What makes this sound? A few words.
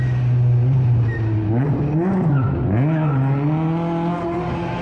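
race car engine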